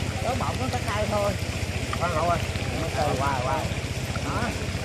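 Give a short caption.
A motor running steadily with a low, even pulse throughout, under distant voices calling back and forth.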